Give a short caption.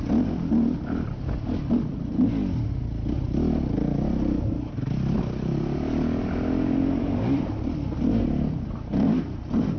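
Yamaha YZ250F dirt bike's four-stroke single-cylinder engine running hard under way, its pitch rising and falling as the rider opens and closes the throttle.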